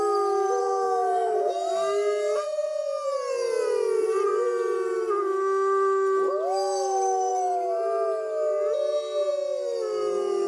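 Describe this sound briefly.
Gray wolves howling.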